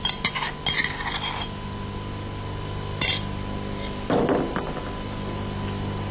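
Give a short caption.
A utensil clinking and scraping against a mortar and a glass bowl as a garlic-and-potato paste is scraped out.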